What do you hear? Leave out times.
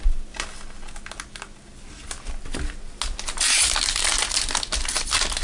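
A foil trading-card pack being torn open and crinkled in gloved hands.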